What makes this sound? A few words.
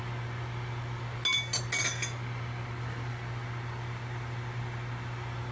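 spoon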